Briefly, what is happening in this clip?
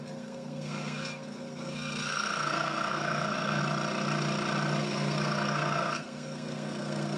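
Benchtop scroll saw running steadily, its blade reciprocating.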